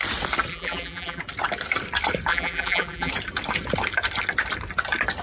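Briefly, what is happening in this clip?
Dog eating from a bowl: a rapid, steady run of wet chewing, lapping and smacking sounds.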